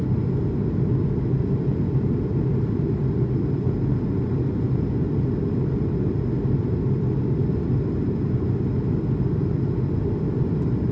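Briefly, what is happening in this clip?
Steady low rumble inside the cabin of an Airbus A220-300 during its climb after takeoff: the Pratt & Whitney PW1500G geared turbofan engines and the airflow over the fuselage, with a faint steady high whine over it.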